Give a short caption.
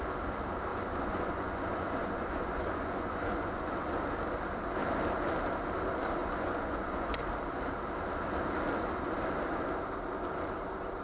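Steady road and engine noise of a moving car heard from inside the cabin, with a few short clicks or rattles along the way.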